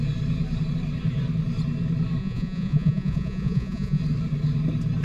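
Fishing boat's engine running steadily with a low drone, and a single sharp knock near the end.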